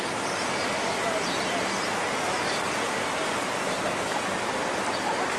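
Steady outdoor background noise: an even hiss with no single clear source and a few faint, short distant sounds.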